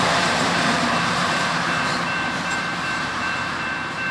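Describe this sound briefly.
Loram rail grinder train rolling past at close range, not grinding: wheels on rail and the diesel power car running, the noise fading steadily as it moves away.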